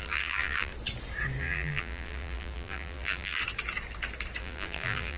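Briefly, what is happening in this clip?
Aluminium foil wrapper crinkling and crackling as hands unwrap a foil-wrapped burger.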